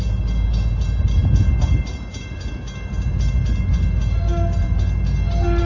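Railroad crossing signal bell ringing in rapid, evenly spaced strikes. A horn sounds briefly about four and a half seconds in and again near the end.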